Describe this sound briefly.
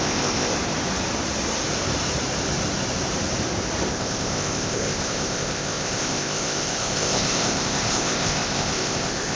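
Sea waves breaking and washing ashore.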